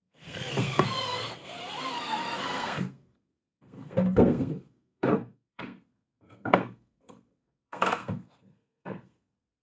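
Cordless drill-driver running for about two and a half seconds in two pushes, its pitch wavering under load as it drives screws into plywood. Then a string of short wooden knocks and clatters as boards are handled and set down on the workbench.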